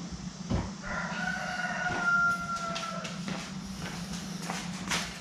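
A rooster crowing once: one long call of about two seconds that sags slightly in pitch, over a steady low hum, with a few knocks near the start and near the end.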